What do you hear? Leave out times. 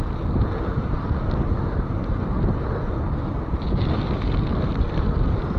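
Steady wind rush buffeting a bike-mounted camera's microphone while a mountain bike rolls along at speed.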